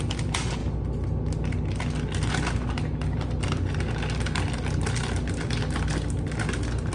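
Plastic bag of shredded cheddar cheese being opened and crinkled in the hands: a dense, irregular run of sharp crackles.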